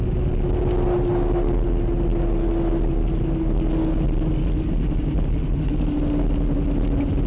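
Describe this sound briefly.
Cabin noise of a Boeing 737-800 rolling out after landing, heard from a window seat over the wing: a loud rumble of engines and wheels.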